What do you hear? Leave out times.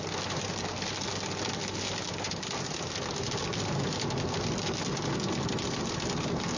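Heavy rain and hail pelting a car's roof and windshield: a dense, steady patter of countless small hits.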